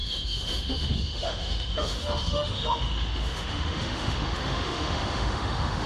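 Wind and handling rumble on a handheld phone's microphone carried by a jogger, with a steady high-pitched whine running underneath. A few short faint calls come between about one and a half and three seconds in.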